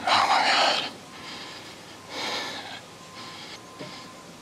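A man breathing hard close to the microphone: three deep breaths about two seconds apart, the first the loudest. It is the excited breathing of a hunter watching a very large buck.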